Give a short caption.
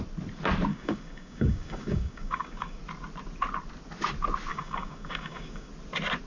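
Handling noises: scattered clicks, taps and knocks of plastic containers and a new chainsaw being handled on a wooden table.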